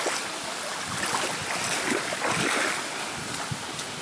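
Fast-flowing floodwater rushing and churning along a flooded track, a steady wash with a few faint splashes in the middle.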